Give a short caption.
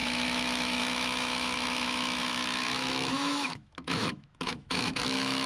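Ryobi power drivers sinking long screws through an upright timber into a log wall.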